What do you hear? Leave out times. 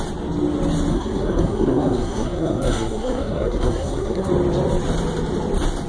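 Interior noise of a 2009 Orion VII transit bus in service: the engine and drivetrain running steadily, with road noise and light rattles from the cabin fittings.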